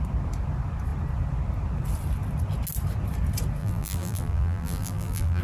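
Zip ties being fastened around the wire of metal H-frame yard-sign stakes: a few faint sharp clicks from the ties and the wire being handled, over a steady low rumble.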